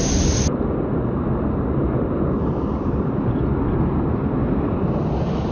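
Loud, steady rushing water of river rapids close to the microphone, with a deep rumble of wind or water buffeting the mic.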